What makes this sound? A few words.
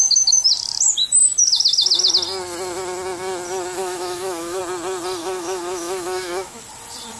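insect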